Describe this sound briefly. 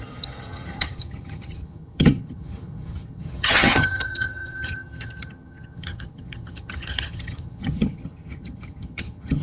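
Light clicks and knocks of plastic toy trains and blocks being handled on a wooden table, over a steady low hum.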